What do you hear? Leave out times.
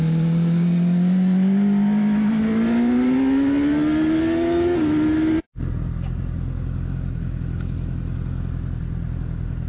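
Honda CBR1000's inline-four engine running under way, its note rising and falling several times as the revs go up and down.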